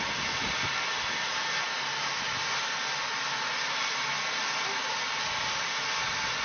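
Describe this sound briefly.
Steady hiss of steam escaping from an SECR H-class 0-4-4 tank locomotive standing in steam.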